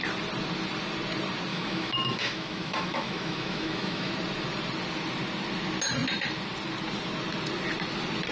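Metal utensil clinking and knocking against a cooking pan of stew: scattered sharp clinks, a few ringing briefly, the loudest about five and a half seconds in, over a steady faint hiss.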